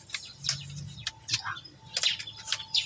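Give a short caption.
Cordless drill-driver running in three bursts, the longest stop-start, its motor whine rising as each burst begins. Clicks and knocks of handling come between the bursts.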